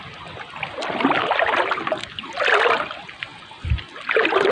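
Shallow seawater sloshing and splashing in a few separate swells as feet wade through it over a rocky reef flat, with one short dull thump near the end.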